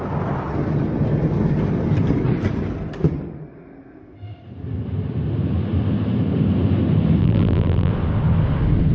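Hot Wheels diecast monster trucks rolling down a long plastic drag track: a steady rattling rumble. It breaks off after a sharp click about three seconds in and resumes a second or so later.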